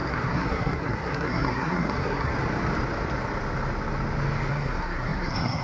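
Steady rushing noise inside a Mitsubishi Canter truck cab, with the diesel engine running and the newly fitted air conditioner's blowers on.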